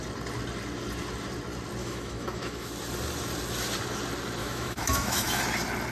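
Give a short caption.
Beef and arugula sizzling in a stainless steel frying pan while being stir-fried with a metal slotted spatula, with sharp clinks as the spatula strikes the pan.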